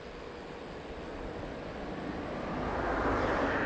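Wind and road noise on a bicycle-mounted camera while riding, swelling to a peak about three seconds in as a car goes by on the road, then easing off.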